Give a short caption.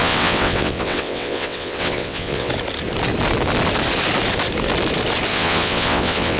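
Loud wind buffeting the microphone of a camera moving fast along a dirt trail.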